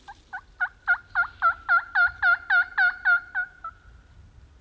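Mouth-blown turkey call giving a hen yelp series: about fourteen evenly spaced yelps, about four a second, each breaking from a higher to a lower pitch, growing louder toward the middle and fading out near the end. Hen yelping like this is used to call a gobbler in.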